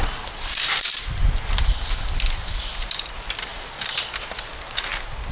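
A few sharp knocks and clicks from metal-framed solar panels being handled and set against a wooden frame: two close together about half a second in, faint ticks after, and a louder knock near the end, over a low background rumble.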